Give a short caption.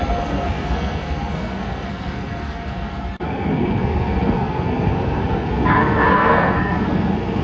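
LA Metro light-rail trains.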